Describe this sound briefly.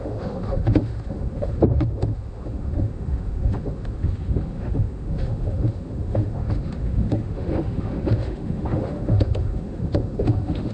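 Wind buffeting an action-camera microphone, a continuous low rumble, over water lapping against a plastic sit-on-top kayak's hull, with scattered light knocks and clicks of fishing line and tackle being handled.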